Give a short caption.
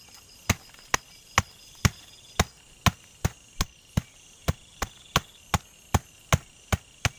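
Machete blade chopping into a green stick held against the ground.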